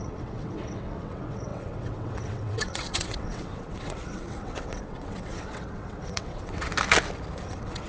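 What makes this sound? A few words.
corn husk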